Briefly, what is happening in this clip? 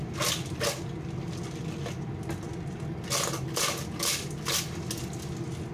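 Wet mushrooms being handled and squeezed by hand in a stainless steel bowl: squishing and dripping, with several runs of quick sharp clicks against the bowl, over a steady hum.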